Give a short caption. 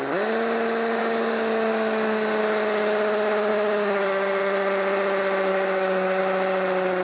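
Chicago Electric 18-volt cordless 1/2" hammer drill running under load, drilling into masonry with a small masonry bit.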